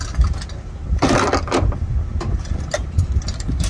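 Metal hand tools clinking and rattling as they are rummaged through in a tool bag, with a louder cluster of clinks about a second in, over a low steady rumble.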